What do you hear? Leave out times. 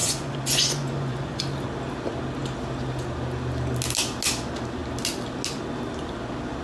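Snow crab leg shells cracking and snapping as they are broken apart by hand, with wet squishing as the meat is pulled out; scattered sharp cracks.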